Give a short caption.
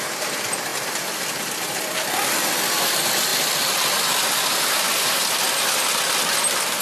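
O gauge tinplate model train running on three-rail track: motor whirring and wheels clicking over the rail joints.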